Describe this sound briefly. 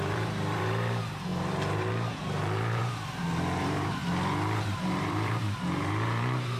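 Off-road 4x4 jeep's engine revved hard over and over at full throttle as it churns through deep mud.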